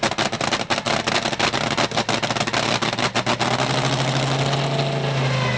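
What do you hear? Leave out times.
Supercharged V8 of a rear-engine dragster running in the pits, a harsh, crackling, rapid firing that holds steady.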